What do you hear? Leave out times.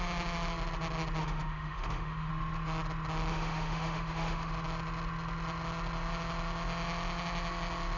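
Onboard sound of a motorcycle at speed on a race track: engine running hard with its pitch slowly rising and falling through corners, under a constant rush of wind.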